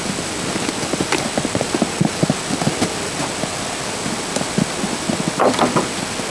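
Hooves of an Appaloosa colt and a mare galloping and trotting on grass: a run of irregular dull thuds, with a louder cluster of thuds about five and a half seconds in.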